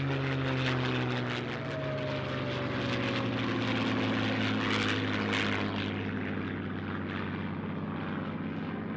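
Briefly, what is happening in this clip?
Piston engines of World War II propeller fighters making low passes.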